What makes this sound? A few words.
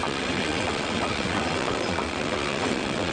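freight train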